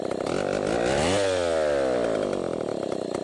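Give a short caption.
Stihl 070 two-stroke chainsaw ripping a very hard red meranti log lengthwise into planks, held at full throttle under load with a slightly wavering pitch.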